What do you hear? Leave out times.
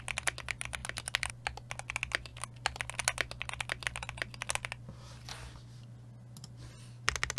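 Fast, continuous typing on a KBD8X Mk II tenkeyless custom mechanical keyboard with lubed Alpaca linear switches, a brass plate and GMK keycaps: dense runs of key clacks.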